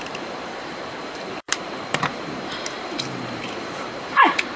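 A few light scattered clicks and taps, then a short loud animal cry falling sharply in pitch near the end.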